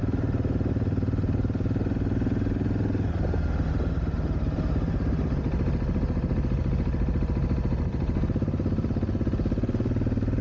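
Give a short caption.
KTM 690 SMC R supermoto's single-cylinder engine running while the bike is ridden, its pitch shifting a few times as the throttle and revs change.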